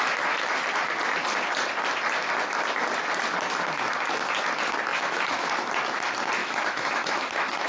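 An audience applauding steadily: many hands clapping together.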